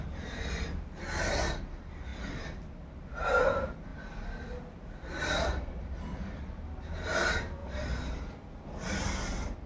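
A person breathing heavily in a steady rhythm, one loud breath about every two seconds, the strongest about three and a half seconds in, over a low steady hum.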